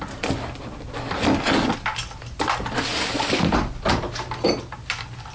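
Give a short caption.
A blade slitting packing tape on a cardboard box, with irregular scrapes, rustles and knocks as the box is handled and its flaps worked open. A faint steady low hum runs underneath.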